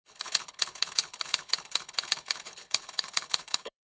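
Typing sound: a rapid, irregular run of sharp key clacks, about five a second, that stops abruptly just before the end.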